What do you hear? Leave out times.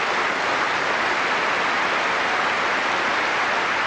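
Large theatre audience applauding, a steady dense clapping throughout, with a couple of brief high whistles.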